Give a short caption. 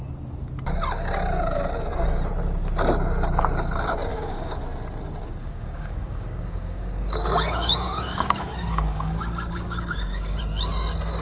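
Team Associated DR10 electric RC drag car's motor and drivetrain whining in rising and falling pitch glides as it accelerates and slows on passes.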